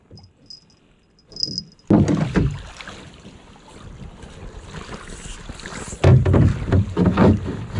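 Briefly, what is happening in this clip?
Handling noises from a small boat: scattered knocks and clatter.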